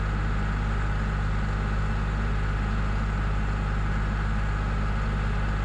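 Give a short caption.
Tractor's diesel engine running steadily at a low idle, with short higher whines coming and going a few times.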